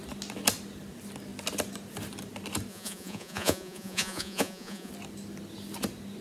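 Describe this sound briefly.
Trading cards being thumbed through by hand, one card slid off a stack after another: irregular light clicks and snaps of card edges, with a faint steady hum underneath.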